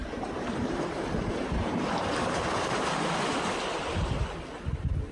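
Small sea waves washing in, with a broad swell of surf hiss about two seconds in. Wind gusts rumble on the phone's microphone near the end.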